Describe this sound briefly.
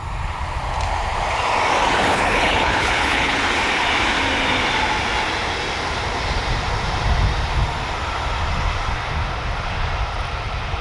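ODEG Stadler KISS double-deck electric multiple unit passing at speed.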